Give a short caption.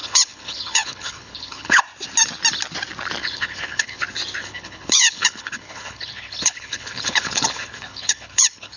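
A dog mouthing and biting a rubber ball toy, giving many short, high squeaks at irregular intervals.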